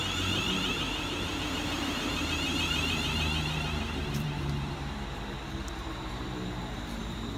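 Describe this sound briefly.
Class 360 Siemens Desiro electric multiple unit pulling in alongside the platform.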